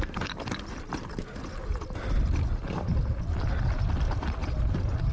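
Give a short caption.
Loose rocks and pebbles crunching and clattering under the tyres of a Sur-Ron electric dirt bike as it creeps slowly down a steep, rocky slope, in many quick irregular clicks and knocks.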